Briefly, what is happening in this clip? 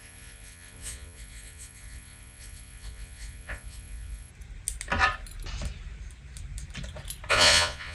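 Scattered light clicks, taps and rustles of paper-craft handling: scissors, small card pieces and a glue stick being picked up and set down on a cutting mat.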